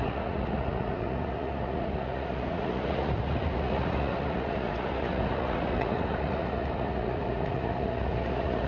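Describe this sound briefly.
Wind rushing over a cyclist's GoPro microphone while riding in road traffic, with the steady noise of car engines and tyres.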